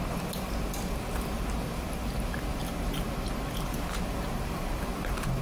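A person chewing tandoori chicken, with scattered small clicks through the chewing.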